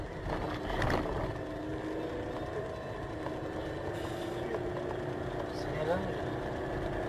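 Car engine heard from inside the cabin, held at high revs in a low gear with its note slowly rising: the learner driver has not shifted up. One sharp click comes about a second in.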